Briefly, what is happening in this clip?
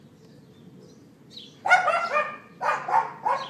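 Dog yapping: sharp barks in clusters of two to four.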